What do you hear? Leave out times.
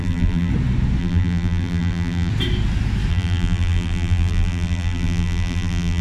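Steady engine and road rumble heard from inside a vehicle riding through city traffic.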